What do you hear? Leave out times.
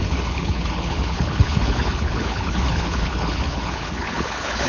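Small motorboat under way: its engine running steadily with water rushing along the hull and wind buffeting the microphone.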